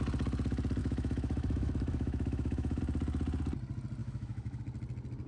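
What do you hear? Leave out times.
Husqvarna supermoto's single-cylinder engine running in several short takes.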